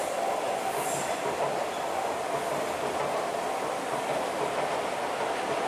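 SMRT North South Line electric metro train running past on an elevated viaduct: a steady rolling noise of steel wheels on the rails.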